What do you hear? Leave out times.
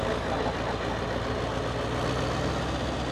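Diesel engine of a Mercedes-Benz 8x8 trial truck pulling steadily at low revs as it crawls over dirt mounds.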